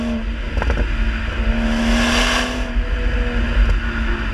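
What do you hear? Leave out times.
BMW 340i's B58 3.0-litre turbocharged straight-six exhaust, heard right at the tailpipe, accelerating hard again and again: the pitch climbs and drops back at each upshift, with a few short sharp cracks between pulls.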